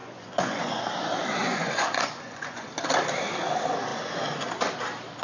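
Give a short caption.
Skateboard wheels rolling across a concrete bowl, broken by several sharp clacks of the board and trucks striking the surface and coping.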